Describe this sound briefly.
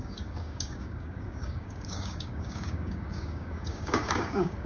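Fresh green vegetable stems being snapped and torn by hand: scattered short crisp snaps and clicks.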